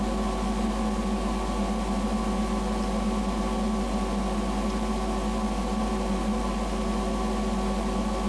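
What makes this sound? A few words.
hum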